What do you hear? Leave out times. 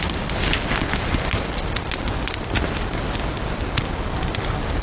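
Newly lit campfire of split kindling crackling.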